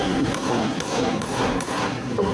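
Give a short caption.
A hand hammer striking a red-hot steel bar on the anvil horn and face.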